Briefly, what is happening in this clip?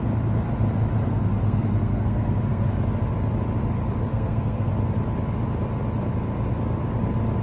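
Trane XR14 3-ton heat pump outdoor unit running in cooling mode: its Alliance scroll compressor and condenser fan give a steady hum.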